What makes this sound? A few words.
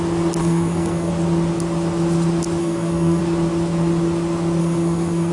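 elevator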